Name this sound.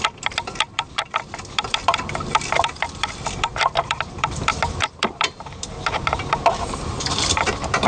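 ratchet wrench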